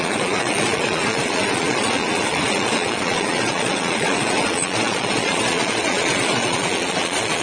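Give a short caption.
Rain-swollen river in heavy flow, its muddy water running fast and churning white along a concrete bank: a steady, even rush of water.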